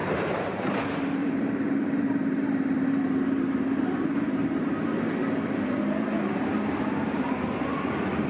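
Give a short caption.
Berlin U-Bahn F-series train with three-phase AC traction pulling out of an underground station: a steady hum.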